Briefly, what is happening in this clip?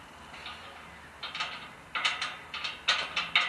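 Steel spiked gate rattling and clicking in quick runs as a person climbs on it and lowers herself down.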